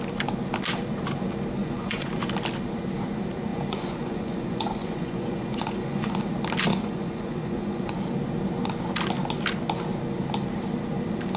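Irregular clicks of a computer keyboard and mouse, one sharper click about half a second in, over a steady low hum.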